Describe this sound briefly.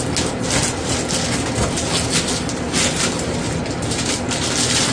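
Clear plastic bag crinkling and rustling as a foam wing half is pulled out of it: an irregular run of crackles.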